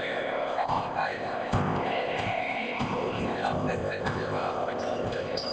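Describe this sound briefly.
Basketball bouncing on a sports-hall floor during play, with short sharp knocks scattered through. Indistinct voices chatter throughout, and everything echoes in the large hall.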